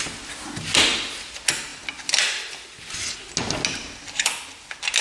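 Metal door lever handle and lock being worked, giving a series of sharp clicks and clacks at uneven intervals, the loudest about a second in.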